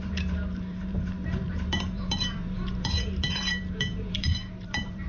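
Metal spoon clinking and scraping against a ceramic plate while scooping food, a quick run of ringing clinks from about one and a half seconds in until near the end. A steady low hum runs underneath.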